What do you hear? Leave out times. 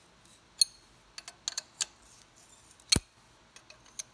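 Irregular metal clicks and clinks of a wrench working a double-nutted stud out of a turbocharger turbine housing clamped in a vise.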